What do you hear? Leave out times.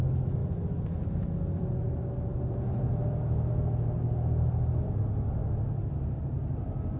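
A NefAZ 5299 city bus running as it drives along, heard from inside.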